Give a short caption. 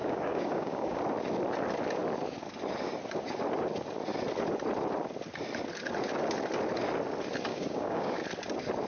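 Wind rushing over the camera microphone as a bicycle rides a dirt single track, mixed with tyre noise and small rattles over bumps in the trail. The rush dips briefly a few times.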